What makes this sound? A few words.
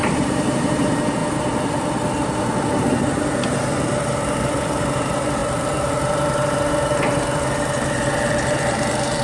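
cylindrical grinder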